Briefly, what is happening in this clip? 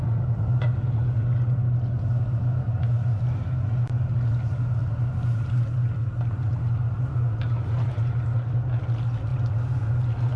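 Gas burners under a large stew pot running with a steady low rumble.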